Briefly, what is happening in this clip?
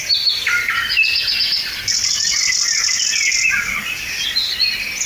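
A busy chorus of small songbirds chirping and twittering over one another.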